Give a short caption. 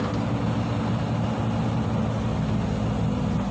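Caterpillar tracked excavator's diesel engine running steadily as it digs.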